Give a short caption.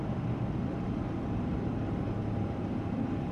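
Jet airliner engines running loud and steady, with a high whine that slowly falls in pitch.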